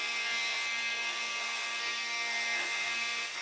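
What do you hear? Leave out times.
Corded oscillating multi-tool running free with a steady buzzing whine, not yet cutting into the foam.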